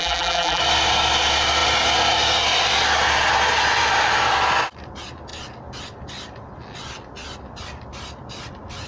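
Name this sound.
spray can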